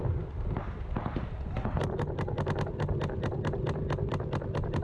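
Planet Eclipse CS2 paintball marker firing a rapid, even string of shots, about seven or eight a second, after a few scattered shots in the first two seconds.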